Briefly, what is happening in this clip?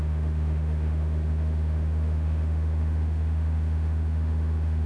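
Riverboat engine running steadily at cruising speed, with water rushing past the hull.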